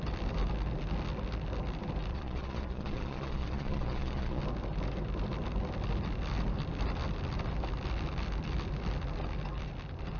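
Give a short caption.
Car driving on an unsealed dirt road, heard from inside the cabin.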